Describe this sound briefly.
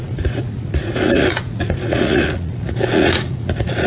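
Yarn being drawn through the warp strings of a cardboard weaving loom.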